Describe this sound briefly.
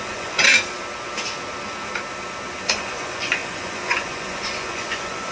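Sparse, irregular light clicks and two soft knocks from a metal utensil and a ceramic plate as a whole boiled chicken is handled and lifted, over a faint steady hum.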